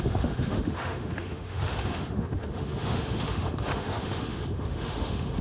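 Wind buffeting the microphone over water rushing and splashing past the hull of a small sailboat under sail, with a heavy low rumble from the wind near the start.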